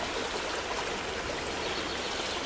Franclens, France - The Rhône river
The Rhone is a majestic river flowing from Switzerland to a place called Delta in the Camargue area. This river is especially known for its urban course in the Rhone valley, marked by an intense industrial activity and an highly developed business using skippers by river. In Franclens village where we were, Rhone river is located upstream of Lyon, not navigable and in the forest.
However it's not quiet. Contrariwise, water is dominated by the hydroelectric dams activity ; for us it's the Genissiat dam. During this recording, the Rhone underwent an enormous dump. Water violently leaves the bed. Unlike a filling, this activity establishes considerable turbulences and noise. It's a tormented atmosphere. But, at the heart of nature and although waters are very lively, it's still and always a soothing recording.
Le Rhône est un fleuve majestueux prenant sa source en Suisse et débouchant dans le Delta en Camargue.
13 June